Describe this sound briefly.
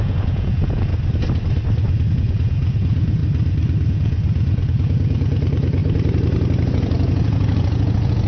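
Cruiser motorcycle engine running steadily at low speed, a loud low rumble with rapid even pulses.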